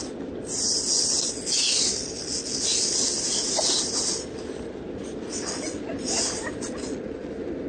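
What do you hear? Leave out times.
Plastic bags rustling in a few bursts as food containers are packed into a bike basket.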